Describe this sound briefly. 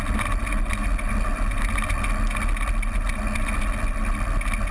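Steady loud rumble of wind and road noise on a bicycle-mounted camera's microphone while riding, with motor traffic blended in; it stays unchanged throughout.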